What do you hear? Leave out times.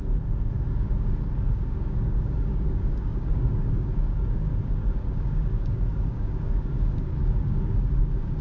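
Cabin noise of a 2025 MG HS driving on a wet road at about 55–60 km/h: a steady low rumble of tyres and running gear heard from inside the car.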